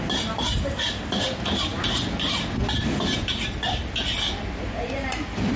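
Metal spatula scraping and clanking against a steel wok in quick strokes, about three to four a second, thinning out a little over halfway through.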